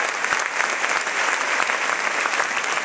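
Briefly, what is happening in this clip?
Large theatre audience applauding steadily, a dense patter of many hands clapping, with a few faint voices calling out among it.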